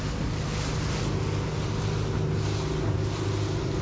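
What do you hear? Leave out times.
A rigid-inflatable boat's engine running steadily under way.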